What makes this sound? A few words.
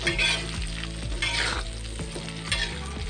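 stir-frying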